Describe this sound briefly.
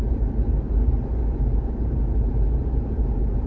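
A car driving on wet city streets: a steady low rumble of engine and tyre noise.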